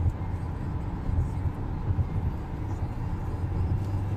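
Steady low road and engine rumble heard inside the cabin of a car driving at highway speed.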